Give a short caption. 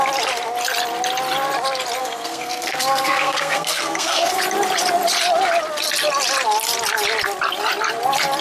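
Oset 24R electric trials bike's motor whining steadily as it rides a bumpy grass track, its pitch wavering slightly with speed, with scattered clicks and knocks from the bike over the bumps.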